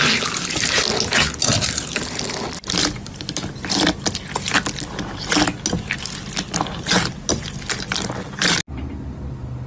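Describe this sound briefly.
Hands squeezing and kneading slime mixed with foam beads, making a dense, irregular run of crunching and crackling pops.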